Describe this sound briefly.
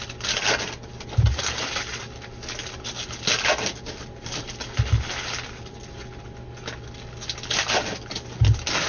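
2016 Panini Optic football card packs being torn open and the cards handled: repeated crinkling and tearing of the foil wrappers.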